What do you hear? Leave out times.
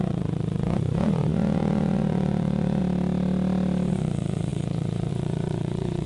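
Yamaha R15 V3's 155 cc single-cylinder engine, through a Ronin Katana SE aftermarket exhaust, running at low, steady revs as the bike rolls slowly through flood water.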